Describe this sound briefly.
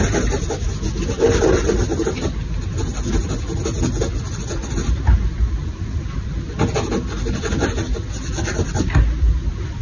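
Pencil strokes scratching faintly on sketchbook paper, in runs of quick strokes with short pauses between.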